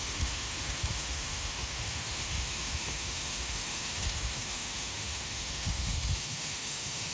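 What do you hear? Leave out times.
Butter and bacon-wrapped sandwiches sizzling steadily on a Blackstone flat-top griddle over low heat, with a few faint knocks.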